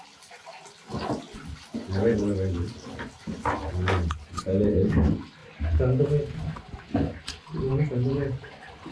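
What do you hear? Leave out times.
Low, indistinct speech in short bursts, with intermittent sharp knocks and rattles of a wire bird cage being handled.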